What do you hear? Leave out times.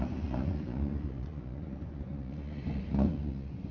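Road traffic rumbling steadily on the street alongside.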